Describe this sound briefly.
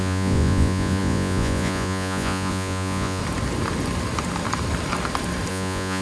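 Steady downpour of heavy rain on the street and roofs.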